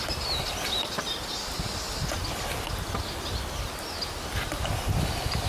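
European goldfinches twittering faintly in high, thin chirps over a low rumble, broken by a few sharp clicks, the loudest about a half and two and a half seconds in.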